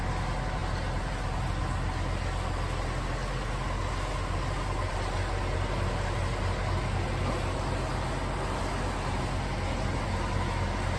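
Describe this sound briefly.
Narrowboat's diesel engine running steadily at cruising pace, heard inside a brick canal tunnel.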